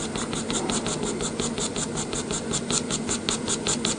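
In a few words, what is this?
pencil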